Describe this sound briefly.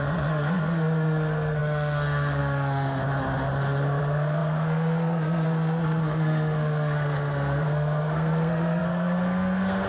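Onboard sound of a Crawford FL-15 open-wheel race car's engine at speed on track.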